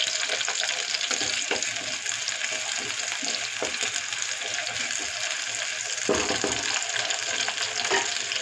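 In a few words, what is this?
frying onions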